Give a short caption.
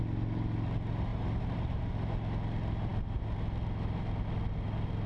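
V-twin cruiser motorcycle running steadily at highway speed, a constant low engine drone mixed with wind rush.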